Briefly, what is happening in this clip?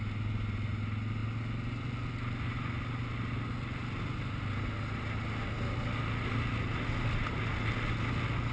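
Quad (ATV) engine running steadily under way over a gravel track.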